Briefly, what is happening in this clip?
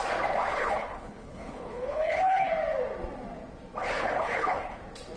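PrintNC CNC router's axis motors driving the gantry along its ball screws.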